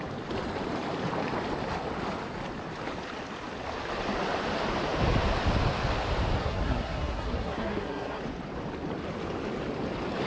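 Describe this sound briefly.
Small sea waves washing and foaming over a rocky reef shoreline, rising and falling in surges, with wind buffeting the microphone.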